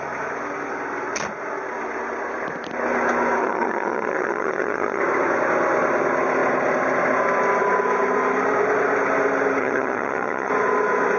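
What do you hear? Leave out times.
Manitou MI30 3-tonne diesel forklift engine running, heard from inside the cab.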